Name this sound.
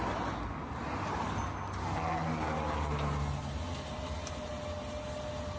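vehicle engine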